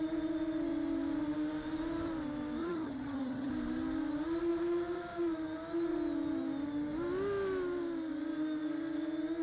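ZMR hexacopter's brushless motors and propellers whining steadily, heard close up from the onboard camera. The pitch dips for a second or so about three seconds in and swoops up briefly near seven and a half seconds.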